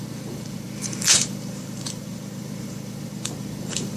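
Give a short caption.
A piece of duct tape torn by hand.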